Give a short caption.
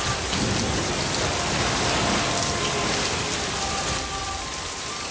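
Steady rain falling on wet tarmac and puddles, an even hiss.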